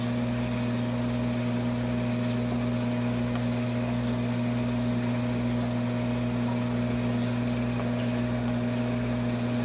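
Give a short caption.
Aquarium pump humming steadily with a low electrical drone.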